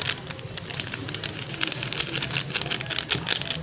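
Seasoning sachet crinkling as it is handled and tipped out over a bowl of raw chicken, a quick irregular run of small crackles.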